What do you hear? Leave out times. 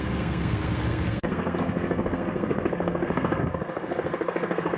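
A steady rumble.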